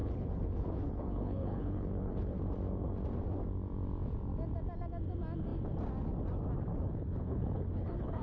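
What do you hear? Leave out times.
Motor scooter running steadily at cruising speed, its engine hum mixed with heavy wind and road noise on the rider's microphone.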